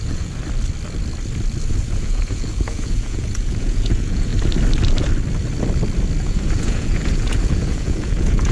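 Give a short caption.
Mountain bike descending a dirt singletrack: wind rushing over the microphone, with the tyres rolling over packed dirt and dry leaves and occasional clatters from the bike over bumps.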